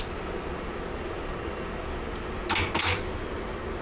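Small jewelry pliers and tools handled on a craft table: a faint click at the start, then two sharp clicks about a third of a second apart near the end.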